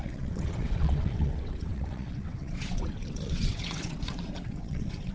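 Wind noise on the microphone and water lapping at a small skiff's hull, with a few faint ticks near the middle.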